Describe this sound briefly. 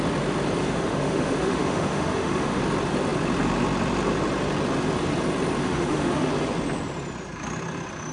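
A JCB backhoe loader's diesel engine running steadily while the backhoe digs soil, with a few brief knocks.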